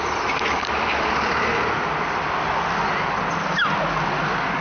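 Two dogs play-wrestling, with a few light scuffling clicks and one short high yelp that falls steeply in pitch about four seconds in, over a steady background hiss.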